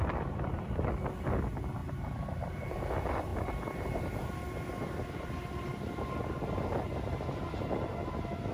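CN freight train crossing a bridge: diesel locomotives running, then a steady rumble as the double-stacked container cars roll past. Gusts of wind hit the microphone near the start and again near the end.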